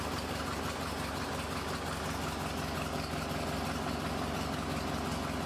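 Craftsman GT garden tractor engine running at a steady idle.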